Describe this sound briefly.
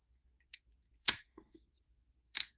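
Scattered small crackles and clicks of flexible ribbon cables being peeled off their adhesive inside a smartphone.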